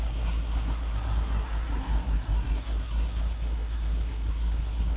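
Car driving on a rain-wet road: steady tyre and road noise over a heavy low rumble, which wavers briefly near the middle.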